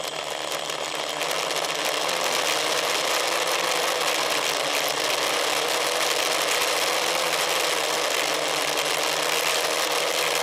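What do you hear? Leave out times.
FPV model aircraft's motor and propeller heard from its onboard camera.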